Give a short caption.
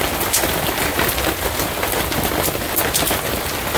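Steady rain falling on a canvas teepee, with a few sharp ticks scattered through it.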